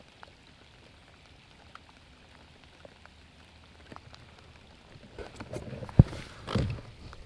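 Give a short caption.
Light rain falling on the lake and the kayak, a steady faint hiss with scattered drop ticks. A few brief, louder rustles and knocks from gear being handled break in.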